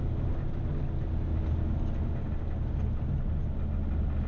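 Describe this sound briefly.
Heavy rigid truck's diesel engine running while driving, heard from inside the cab over steady tyre and road noise. The engine note changes pitch a few times.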